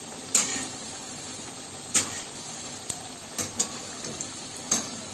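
Folded square of maida dough deep-frying in hot oil on a low flame, a steady sizzle. A slotted metal spatula clicks sharply against the pan several times.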